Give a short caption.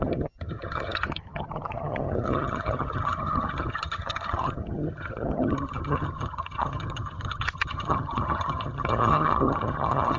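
Muffled underwater rumble and gurgling of water moving around a GoPro camera, recorded below the surface.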